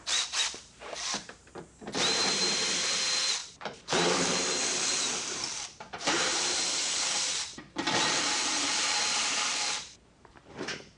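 A cordless power driver run four times in bursts of about a second and a half each, a steady high whine in every run, backing out the fasteners of the car's plastic belly pan. A few short clicks come just before the first run.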